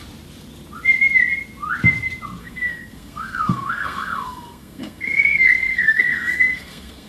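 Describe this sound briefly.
Birdlike whistling: several bursts of short gliding whistles and warbling trills, with pauses between.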